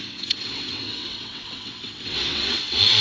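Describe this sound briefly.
Honda MBX 80's two-stroke single-cylinder engine heard as a faint, distant drone as the bike rides away.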